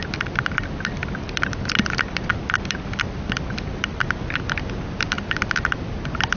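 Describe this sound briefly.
Rainbow lorikeets at work on a dead lorikeet in the grass close by, making irregular quick clicks and crackles that come in little clusters throughout.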